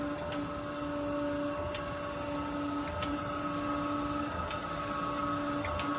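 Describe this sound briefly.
Okamoto ACCUGAR 124N hydraulic surface grinder running: a steady machine whine.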